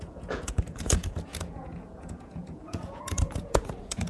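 Computer keyboard typing: short irregular runs of key clicks with brief pauses between them.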